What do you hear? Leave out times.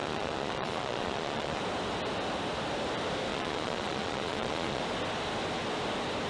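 Steady rush of air over the onboard camera of an electric FlightLine Spitfire 1600 RC plane in flight, with a steady hum from its motor and propeller underneath.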